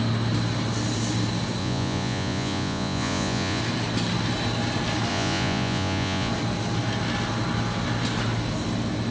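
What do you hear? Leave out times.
CPP cast film extrusion line running: a steady low machine hum with a thin, steady high-pitched tone over it and a few scattered clicks.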